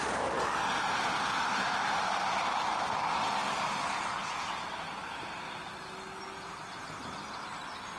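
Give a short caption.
A van passing close by.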